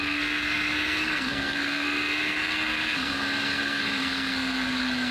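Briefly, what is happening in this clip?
BMW K1200S inline-four engine heard from an onboard camera with wind rushing over the microphone.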